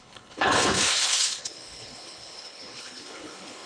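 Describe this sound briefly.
Rustling and clattering of things being handled in a wooden drawer, two loud bursts with a few clicks between.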